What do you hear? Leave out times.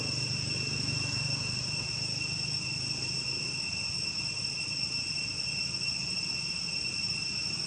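Steady high-pitched buzzing of cicadas in the trees, unbroken throughout.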